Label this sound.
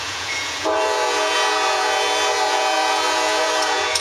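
train horn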